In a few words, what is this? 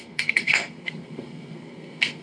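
drink can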